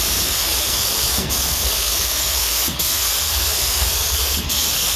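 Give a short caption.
Compressed-air gravity-feed spray gun spraying red car paint.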